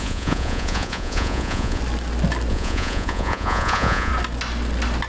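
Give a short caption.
Egg mixture frying on a flat steel griddle inside a rectangular metal frame, with clinks and scrapes of a metal ladle and spatula against the frame and griddle.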